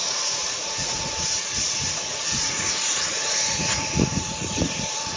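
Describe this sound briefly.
Steady high whine of an electric motor running at constant speed.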